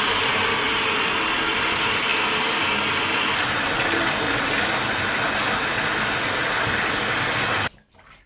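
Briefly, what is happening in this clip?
Water running steadily from a handheld shower sprayer into a bathtub, rinsing a French bulldog's coat.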